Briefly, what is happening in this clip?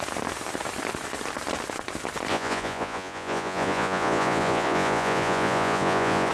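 Rain falling on a hot tent's fabric and clear plastic window, heard from inside.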